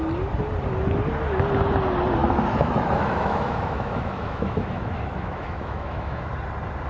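Steady low rumble of a long freight train of tank cars rolling away on the rails, swelling for a few seconds and then easing. A wavering tone sounds over it for the first couple of seconds.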